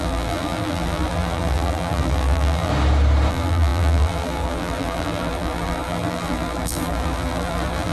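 Steady low background rumble with a faint machine-like hum. There is a brief, faint high tick about six and a half seconds in.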